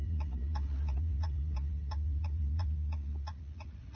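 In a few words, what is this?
hazard flasher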